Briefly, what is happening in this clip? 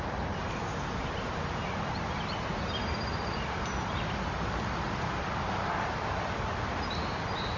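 Woodland ambience: a steady rushing background noise with a few short, high bird chirps now and then.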